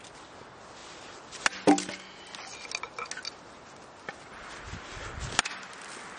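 Split firewood being handled: pieces clack and knock together, with two sharp hollow knocks that ring briefly, one about one and a half seconds in and one near the end, and a few lighter clicks between them.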